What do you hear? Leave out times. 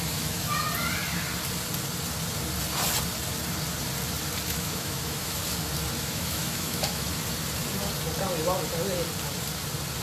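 Prawns sizzling steadily as they pan-fry in hot oil in a wok, over a low, constant hum.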